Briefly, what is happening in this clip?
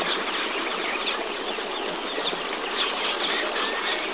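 Bush ambience of insects and birds chirping: a steady chorus of many short high chirps over a constant hiss.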